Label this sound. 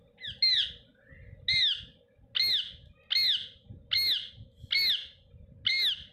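parakeet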